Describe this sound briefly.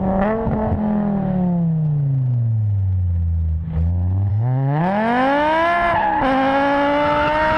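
BMW M5 engine and exhaust under hard acceleration, heard from the outside of the car: the revs climb, drop sharply at an upshift.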